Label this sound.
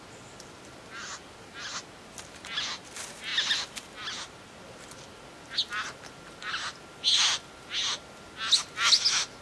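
bowerbird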